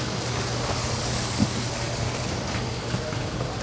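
Steady hum and hiss of model trains running on a large layout, with one sharp knock about one and a half seconds in and a smaller one near the end.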